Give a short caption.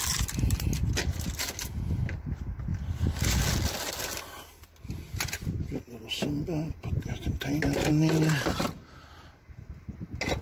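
Plastic trash bags rustling and crackling as they are poked and shifted with a stick inside a steel dumpster, with handling noise on the microphone.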